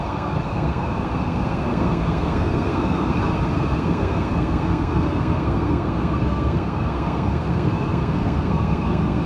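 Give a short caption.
A moving train heard from inside the carriage: the steady rumble and rolling noise of the wheels on the track.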